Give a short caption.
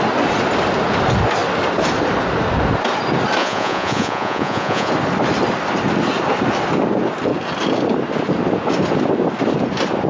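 Durango & Silverton narrow-gauge passenger car rolling along the track, heard from its open rear platform.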